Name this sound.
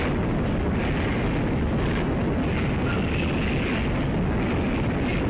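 rumble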